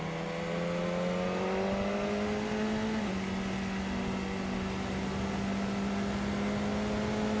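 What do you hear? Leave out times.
BMW S1000RR inline-four sport bike engine under hard acceleration, heard from the bike.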